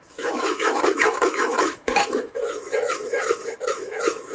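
A ladle stirring and scraping thick mashed urad dal with dissolving jaggery around a pressure-cooker pot, in uneven strokes.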